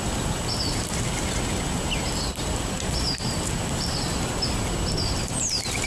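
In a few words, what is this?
birds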